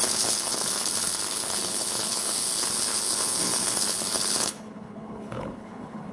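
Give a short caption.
MIG welder arc crackling as threaded studs are welded onto a steel mounting plate.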